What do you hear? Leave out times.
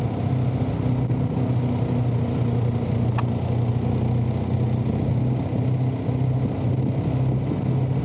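Motorcycle engine running steadily at a low, even pace, as picked up by a camera motorbike's microphone.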